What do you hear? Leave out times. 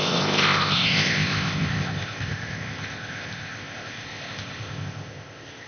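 A motorcycle passing by.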